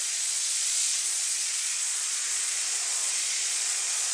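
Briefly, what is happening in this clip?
Aerogommage (low-pressure abrasive blasting) nozzle hissing steadily as it blasts the finish off a wooden kitchen cabinet door.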